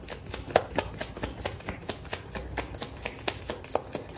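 A deck of tarot cards being shuffled by hand: a quick, even run of card slaps and clicks, about four a second.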